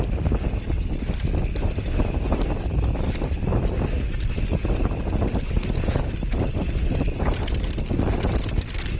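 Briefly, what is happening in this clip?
Mountain bike riding fast down a dirt forest trail: wind buffets the microphone in a steady low rumble, while the tyres roll over the dirt and the bike clatters and clicks over bumps.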